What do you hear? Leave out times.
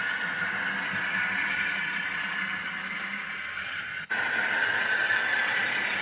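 Bachmann Class 47 model diesel locomotive and its coach running along the layout track: a steady mechanical running sound with a mid-pitched whine that bends in pitch.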